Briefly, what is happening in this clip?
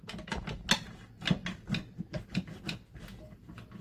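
Irregular metallic clicks, knocks and scraping as the master cylinder parts of a UFP A-60 surge brake actuator are worked by hand into its steel housing, the parts refusing to seat. A few sharper knocks stand out, and a faint steady low hum runs underneath.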